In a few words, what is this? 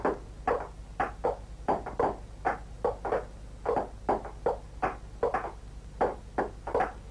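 knocking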